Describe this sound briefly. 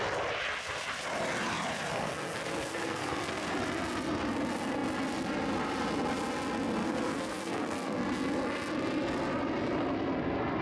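Loud, steady jet noise from an F-22 Raptor's two Pratt & Whitney F119 afterburning turbofans during a low demonstration pass, afterburners lit. The pitch of the noise sweeps as the jet passes.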